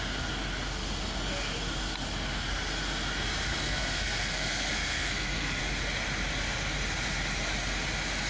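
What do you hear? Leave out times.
Compressed air foam discharging from a firefighting hose nozzle, a steady rushing hiss that runs without a break.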